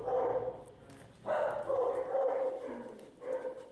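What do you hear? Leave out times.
Dog barking in a kennel.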